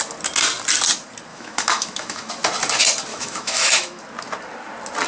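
Clear plastic blister packaging crinkling as it is handled, a run of sharp, irregular crackles with softer rustling between.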